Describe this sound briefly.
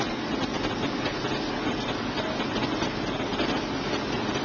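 Steady, even noise of forge-shop machinery running, with no hammer blow, and a few faint metallic knocks.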